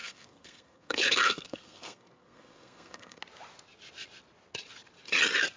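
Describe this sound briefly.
Hand trowel scraping up soil and tipping it into a plastic plant pot.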